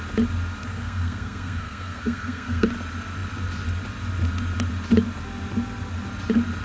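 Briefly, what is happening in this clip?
Small clicks and light taps of metal tweezers and a spudger handling smartphone parts, scattered irregularly over a steady hum.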